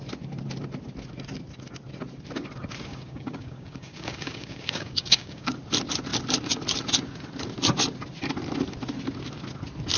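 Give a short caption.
Scattered small metallic clicks and taps of hands and tools working the oil pump cover and its bolts into place.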